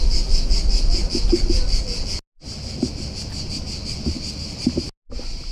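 Chorus of cicadas, a high buzz pulsing about five times a second, with two brief drop-outs. Soft footsteps on wooden boardwalk planks underneath.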